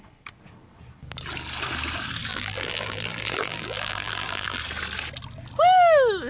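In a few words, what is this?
water splashing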